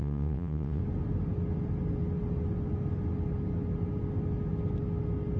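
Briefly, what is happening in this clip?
Steady cabin noise inside an Airbus A319 on descent.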